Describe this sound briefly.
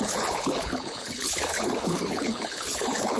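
Wooden paddle dipping and pulling through the water in repeated strokes, each a splash and gurgle as a small boat is paddled along.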